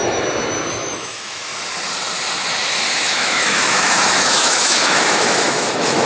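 Radio-control model jet's small turbine engine: a high whine rising in pitch, then a rushing jet noise that swells to its loudest about four and a half seconds in and then eases.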